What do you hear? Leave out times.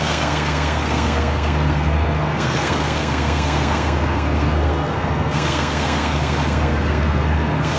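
Truck-mounted concrete mixer pump working: a steady low engine drone.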